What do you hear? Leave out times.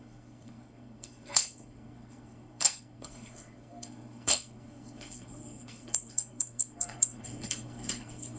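Pink plastic toy doctor-kit pieces being handled and knocked together on a wooden table.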